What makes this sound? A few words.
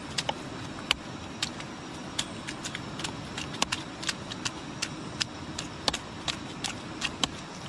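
knocks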